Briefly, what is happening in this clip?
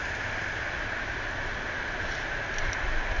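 Riding noise from a bicycle on the move.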